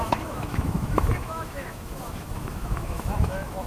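Tennis ball knocked back and forth on an outdoor hard court during a rally: two sharp strokes, a racket hit and a bounce, within the first second and a half, then fainter knocks. Distant voices are heard underneath.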